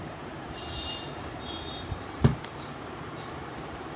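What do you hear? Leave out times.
Paperback textbooks being handled, pages riffling and rustling.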